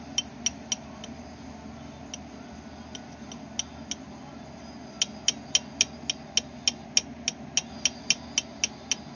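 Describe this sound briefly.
Tapping of a toy drill.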